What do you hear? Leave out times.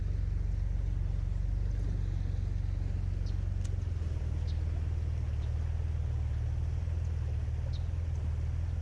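Wind buffeting the microphone: a steady low rumble, with a few faint light ticks above it.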